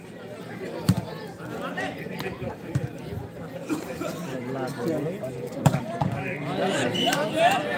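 A volleyball being struck hard during a rally, about three sharp hits roughly a second, three seconds and six seconds in, the one near six seconds the loudest, over spectators' chatter.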